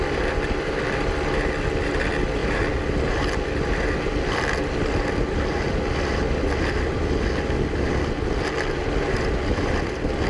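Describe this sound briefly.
Quicksilver ultralight's engine and pusher propeller running steadily at cruise power in low flight, a constant drone.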